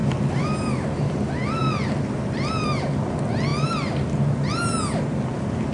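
Newborn British shorthair kittens mewing: five short, high-pitched mews, each rising then falling in pitch, about a second apart, over a steady low rumble.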